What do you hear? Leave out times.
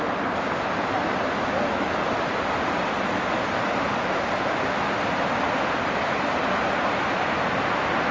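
Waterfall and rocky mountain stream, a steady, even rush of falling water over stone.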